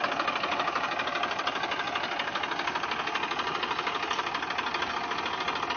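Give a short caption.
Massey Ferguson 1035 DI tractor's three-cylinder diesel engine running with a fast, even clatter, at a steady level.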